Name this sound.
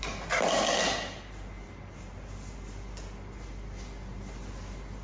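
knock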